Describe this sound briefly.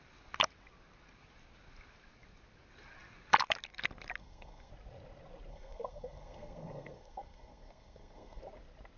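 River water sloshing and gurgling around a swimmer's waterproof action camera as it moves along and under the surface.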